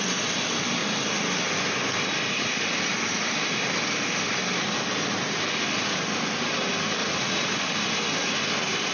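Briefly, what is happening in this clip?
Air ambulance helicopter running on the ground with its rotors turning: a steady turbine whine over the rotor noise, at an even level throughout.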